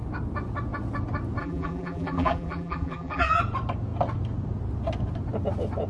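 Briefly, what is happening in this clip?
Buff Orpington chickens clucking as they settle to roost: runs of short, rapid clucks.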